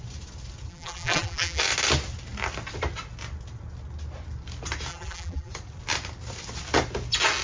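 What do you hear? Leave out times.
Plastic stretch wrap crinkling and crackling in irregular bursts as it is pulled and torn off a cabinet.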